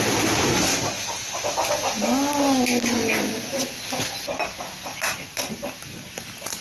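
A single drawn-out animal call, rising and then falling, about two seconds in. A few sharp knocks follow as an egg is tapped and cracked on a bowl's rim.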